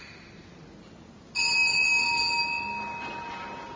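A small bell struck once about one and a half seconds in, a clear ringing tone that fades away over about two seconds, rung as the priest enters to signal the start of Mass.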